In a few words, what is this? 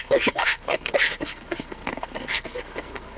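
laughter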